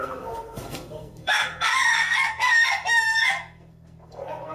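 An ayam ketawa (laughing chicken) rooster crowing once for about two seconds, the crow breaking into a quick stuttering run of short notes at its end, the laughing finish the breed is kept for. A fainter pitched sound runs before and after the crow.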